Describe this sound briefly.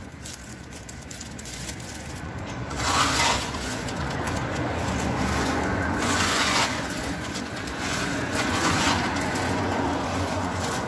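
Popcorn being scooped by hand into a thin plastic bag, the bag crinkling in three short bursts.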